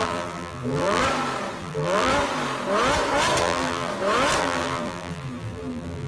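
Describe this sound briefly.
Lamborghini Huracan EVO's V10 engine through an Fi Exhaust valvetronic catback with the valves open, blipped in a long series of quick free revs, each pitch rising and falling.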